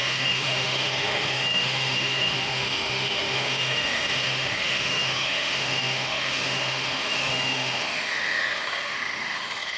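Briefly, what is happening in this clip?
Griot's Garage random orbital buffer running steadily at one speed, its pad working compound over a glass stovetop to buff out brown burner stains.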